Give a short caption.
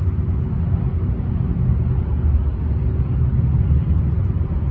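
Steady low outdoor rumble of town traffic and background noise, with no distinct events.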